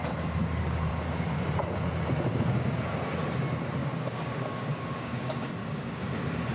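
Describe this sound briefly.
JR Central KiHa 25 two-car diesel railcar approaching, passing close by and receding.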